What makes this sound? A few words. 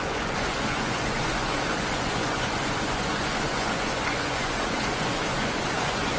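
rain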